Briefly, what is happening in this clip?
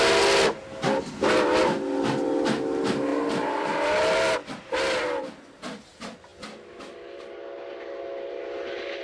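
Nickel Plate 765, a Lima-built 2-8-4 Berkshire steam locomotive, first standing and venting a loud steady hiss of steam.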